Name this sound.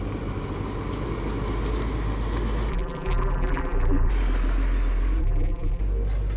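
truck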